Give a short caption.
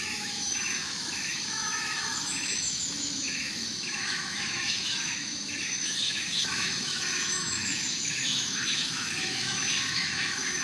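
Forest ambience: a steady high insect drone.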